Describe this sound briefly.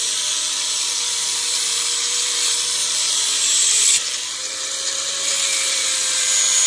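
Knife blade being sharpened on a power grinder: a steady harsh grinding hiss of steel against the abrasive, with a faint wavering whine underneath.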